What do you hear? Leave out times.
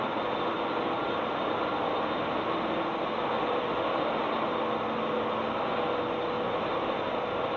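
Steady, dense machinery noise from a running aluminium rod continuous casting and rolling (CCR) line, with a hum at a few steady pitches.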